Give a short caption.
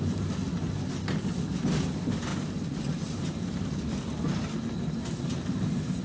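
Inside a moving tram: a steady low rumble of the car running, with a few sharp knocks.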